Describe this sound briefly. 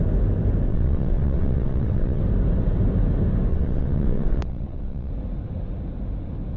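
Cabin noise of a BMW 118d diesel cruising at 200 km/h: a steady rumble of road, wind and engine.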